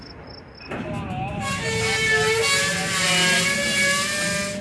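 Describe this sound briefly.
Freight train rolling past with a thin, steady high-pitched squeal of wheel flanges on the rail.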